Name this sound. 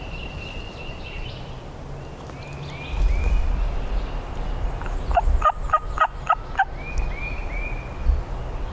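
turkey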